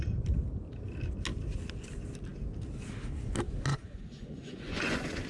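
Low rumble of wind on the microphone, with a few sharp clicks and knocks from a spinning reel and rod being handled.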